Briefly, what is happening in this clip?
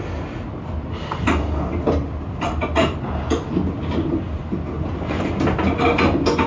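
Metal parts of an espresso machine clinking and knocking as they are worked by hand in a bench vise: scattered sharp clicks.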